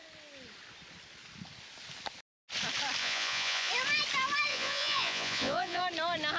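Water gushing from a farm irrigation pipe and splashing over a child sitting in the jet, loud and steady from about three seconds in. Over it, from about four seconds in, a child's wordless, wavering high-pitched cries.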